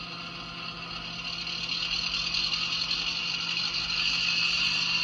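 Sound decoder of an HO-scale Walthers PROTO EMD GP7 model locomotive playing a diesel engine sound through its small onboard speaker. It runs steadily with a constant low hum and grows louder from about one and a half seconds in.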